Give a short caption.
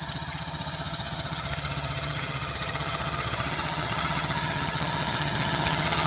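Mini tractor's engine running steadily, belt-driving a generator.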